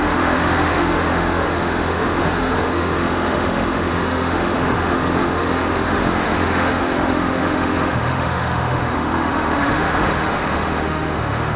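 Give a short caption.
Lexmoto ZSX-F 125's small single-cylinder four-stroke engine running steadily under way in traffic, under steady wind noise.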